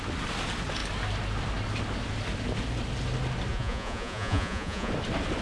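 A boat's motor running steadily with a low hum, with wind buffeting the microphone over it.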